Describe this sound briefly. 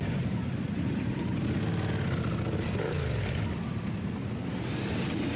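A group of motorcycle engines, cruisers and sport bikes, running and revving as the bikes move off and ride close by, with engine notes rising and falling.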